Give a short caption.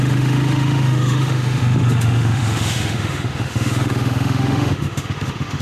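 Honda motorcycle engine running as it is ridden, its note rising and falling a few times with the throttle.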